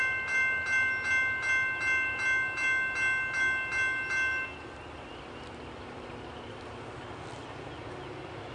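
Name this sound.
crossing bell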